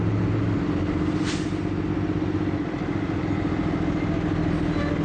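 Engine of a fire department rescue truck running as it rolls slowly toward and past, with other fire trucks following; a steady low drone. A short hiss comes about a second in, and a fainter one near the end.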